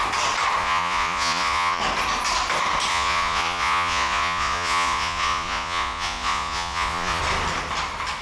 Gasse, Salzburg, Österreich - Pferdekutsche
Das Quietschen kommt von der Bremse der Kutsche.